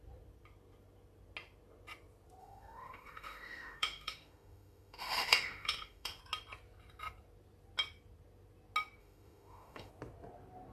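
A spoon clinking and scraping against a glass jar while stirring a thick mask paste. The clinks are sparse and sharp, with a quick cluster about halfway through.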